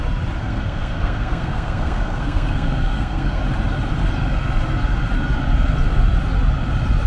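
Steady low rumble of vehicle traffic, growing a little louder near the end.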